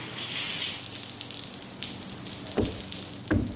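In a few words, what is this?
rain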